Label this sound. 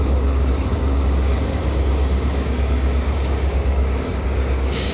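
diesel locomotive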